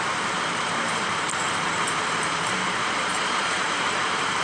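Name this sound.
traffic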